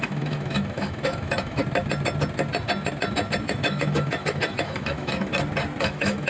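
Chipping hammer tapping slag off a fresh stick-weld fillet bead on steel plate: quick, irregular metallic taps, several a second.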